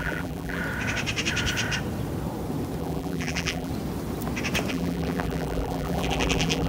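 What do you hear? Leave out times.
An animal calling repeatedly.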